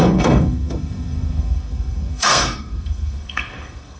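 One sharp switch click on a valve tester about two and a half seconds in, cutting off a faint steady hum. A lighter click follows about a second later.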